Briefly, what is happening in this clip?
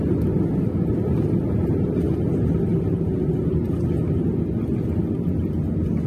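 Steady low drone of an airliner's engines and the rumble of its wheels rolling along the runway, heard from inside the cabin.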